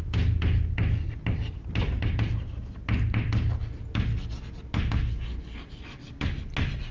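Chalk writing on a blackboard: a string of short, irregular taps and scratches as words are chalked up, with brief pauses between strokes.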